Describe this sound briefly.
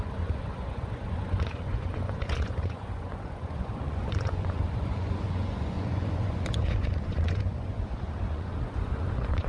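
Steady low rumble of wind on the microphone and road noise from a moving bicycle.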